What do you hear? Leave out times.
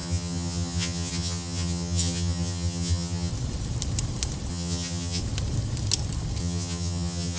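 Wood fire burning in a fireplace: a steady low rumble with scattered, irregular crackles and spits.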